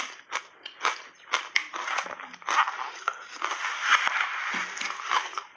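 Close-miked crunching and chewing of shaved ice coated in milk powder: a run of sharp crunches, about two a second, thickening into a dense stretch of grinding crunches in the middle.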